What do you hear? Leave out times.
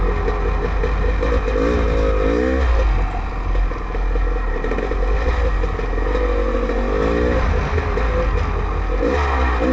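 Dirt bike engine running under way, its pitch swinging up and down several times as the throttle is opened and closed, with one sharp rev standing out over a constant low rumble.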